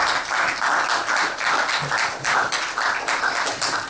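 Audience applauding, many hands clapping at once, easing off a little toward the end.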